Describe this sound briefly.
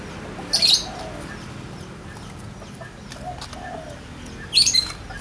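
Birds chirping.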